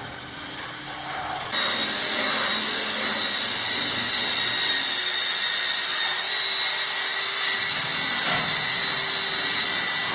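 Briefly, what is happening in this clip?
Compressed-air spray gun hissing steadily as grey primer is sprayed onto the underside of the car body.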